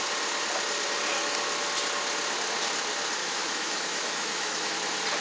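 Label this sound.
electric train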